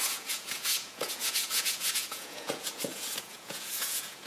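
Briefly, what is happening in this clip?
Hand scrubbing of plastic chrome-plated tail-light trim: quick, repeated rubbing strokes on the plastic, with a few light clicks, as dirt and old paint overspray are worked off.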